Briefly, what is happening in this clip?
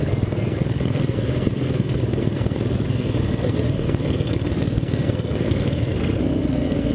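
Racing lawn mower engine running steadily under load, heard from on board the mower, with other racing mowers' engines mixed in.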